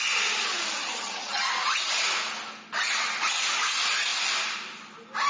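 Radio-controlled Mugen MBX5 1/8-scale buggy, converted to 14.8 V electric, driving in repeated throttle bursts on a smooth concrete floor. Each burst brings a sudden rise in motor whine and drivetrain and tyre hiss that then fades off, about five times.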